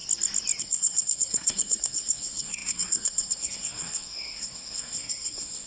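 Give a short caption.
Night insects, crickets among them, chirping.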